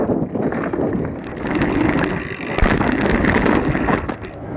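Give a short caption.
Mountain bike riding over a rough dirt trail: tyres rolling and the bike rattling over bumps.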